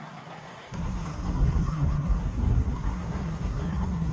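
Boat's outboard motor running low, a steady low hum under rough rumbling wind and water noise. It turns suddenly louder and rougher about a second in.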